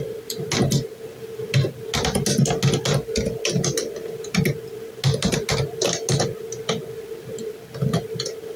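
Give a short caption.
Typing on a computer keyboard: irregular runs of keystrokes with short pauses between them, over a faint steady hum.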